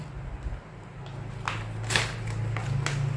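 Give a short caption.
Plastic packaging and paper of a micro-brick kit being torn open and handled.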